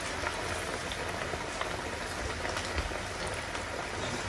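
Breadcrumbed chicken breasts frying in hot oil in a frying pan: a steady sizzle with many small crackles.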